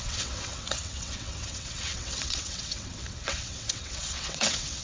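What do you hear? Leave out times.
Dry brushwood rustling and crackling as it is pulled and dragged by hand.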